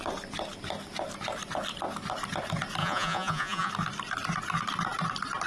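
Metal spoon stirring milky tea in a plastic cup, scraping and tapping against the cup's sides about three times a second, turning to a denser rubbing in the second half.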